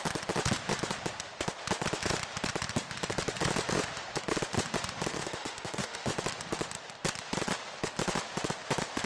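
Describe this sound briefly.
Fireworks display.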